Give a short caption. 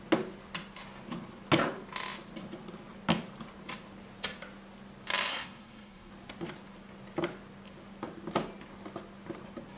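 Plastic control knobs being pulled off their shafts and set down on a wooden tabletop: a string of irregular light clicks and taps.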